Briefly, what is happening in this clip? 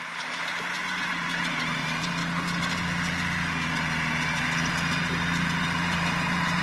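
New Holland T6070 tractor engine running steadily while pulling a Vicon RV 1601 round baler, with the baler's machinery clattering and rushing on top.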